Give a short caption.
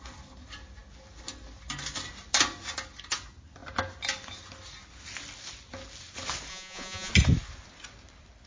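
Irregular light clicks and taps from a blue-and-gold macaw moving about on its perch stand.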